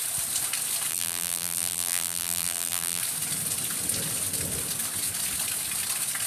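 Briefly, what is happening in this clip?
Steady rain hissing.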